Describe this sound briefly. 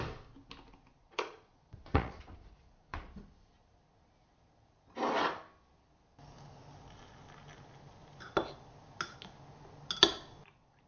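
Household handling sounds: a short stretch of steady rushing noise.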